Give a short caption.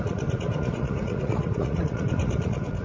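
A fishing boat's inboard engine running steadily, with a rapid, even clatter over a low rumble.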